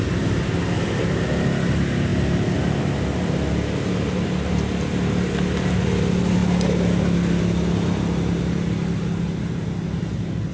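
Steady low engine hum of a motor vehicle, swelling about halfway through. A short burst of rustling noise comes near the end.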